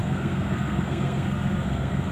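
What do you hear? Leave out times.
Steady low drone of a pole-and-line fishing boat's engine, with rushing water and a few faint knocks.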